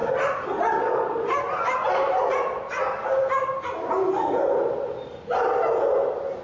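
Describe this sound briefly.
Many shelter dogs barking and yipping at once in their kennel runs, the barks overlapping without a break.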